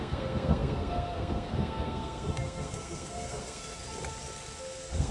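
Rain falling with low rumbles of thunder, the rumble swelling again near the end; a few faint drip ticks sound over the hiss.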